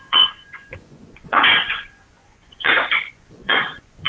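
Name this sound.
clicks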